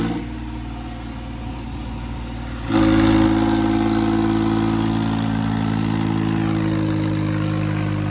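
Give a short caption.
Diesel tractor engine running steadily.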